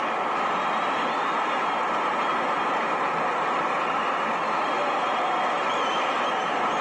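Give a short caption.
A loud, steady rushing noise with no change in level.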